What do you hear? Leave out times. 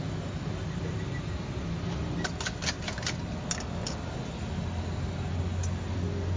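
Steady rumble of road traffic and engines.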